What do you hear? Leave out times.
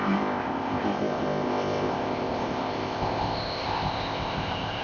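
Hankyu 7300 series electric train running into an underground station platform and braking: a loud, steady rumble of the cars and wheels on the rails, with a faint whine that falls in pitch as it slows.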